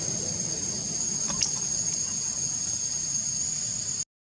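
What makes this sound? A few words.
ambience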